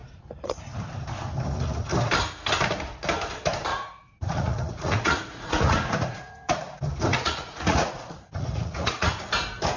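Skateboard wheels rolling over a tiled floor, broken by sharp clacks and knocks of the board popping, striking a metal flat rail and clattering down after bailed nollie smith grind attempts, over several tries.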